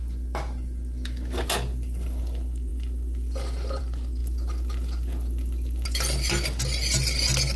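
Wire whisk stirring Parmesan into a thick cheese sauce in a metal pot: a couple of sharp knocks early, then rapid clicking and scraping against the pot from about five and a half seconds in. A steady low hum runs underneath.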